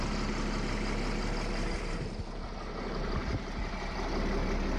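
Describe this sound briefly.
Caterpillar D6D bulldozer's six-cylinder diesel engine idling steadily, warming up after a cold start.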